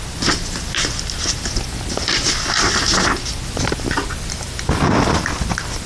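Handling noise: knitted fabric rubbing and scraping close against the microphone, with scattered small clicks and one louder thump about five seconds in.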